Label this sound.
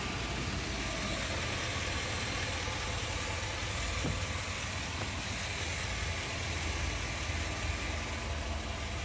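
vehicle engine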